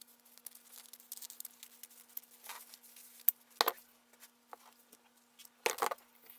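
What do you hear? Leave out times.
Nylon umbrella fabric crinkling and rustling as it is handled and pressed down on a workbench, with scattered sharp clicks and taps.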